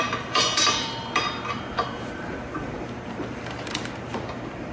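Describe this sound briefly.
Metal-on-metal clinks of an Allen key and bolt against the steel crash bar mount as the bolt is worked through.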